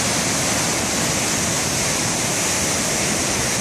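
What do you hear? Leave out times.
South Esk River in flood rushing through the rocky rapids of Cataract Gorge: a loud, steady rush of churning whitewater.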